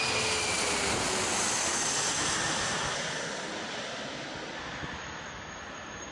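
Twin-engine jet with rear-mounted engines passing low overhead on its landing approach. The engine noise cuts in suddenly, with a whine that falls in pitch as it goes over, then fades slowly as the jet moves away.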